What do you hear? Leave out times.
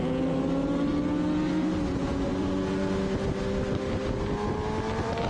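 Kawasaki Ninja ZX-10R's inline-four engine running under way.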